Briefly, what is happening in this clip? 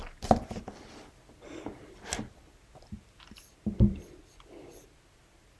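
Handling noise of a person moving close to the microphone as she settles in a chair.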